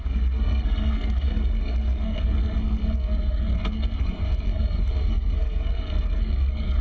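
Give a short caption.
Harley-Davidson Street Glide's V-twin engine running steadily as the motorcycle rides slowly.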